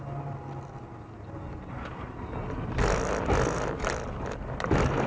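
Car travelling with a steady low engine and road hum, then about three seconds in a run of five or six loud bangs and crunches of a road collision.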